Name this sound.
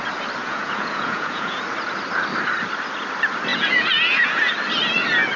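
arctic skua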